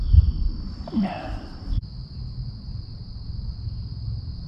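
Insects trilling steadily on one high pitch. A few low thumps and rustles in the first two seconds.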